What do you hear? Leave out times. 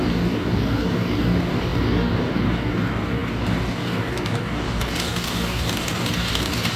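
Model trains running on a layout.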